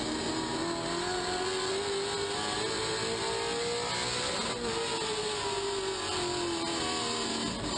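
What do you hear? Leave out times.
Stock car race engine heard from inside the cockpit at racing speed.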